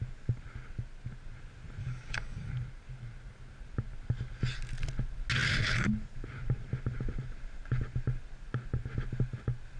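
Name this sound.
snowboard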